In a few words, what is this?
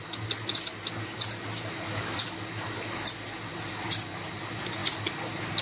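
grassbird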